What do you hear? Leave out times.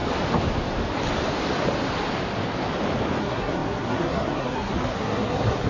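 Rushing whitewater of a river rapid around a drift boat: a steady, dense rush of water.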